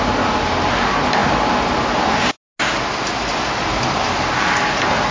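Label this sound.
veneer slicer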